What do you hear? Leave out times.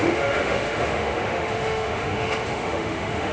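Hankyu subway train car with GTO VVVF inverter control, heard from inside the car: steady running rumble of wheels on rail, with the inverter's motor whine.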